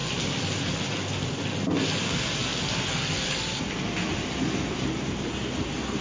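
Sliced onions sizzling in hot oil with whole spices in a wok as they are stirred with a spatula, with one sharp knock about one and a half seconds in. The sizzling eases a little about three and a half seconds in.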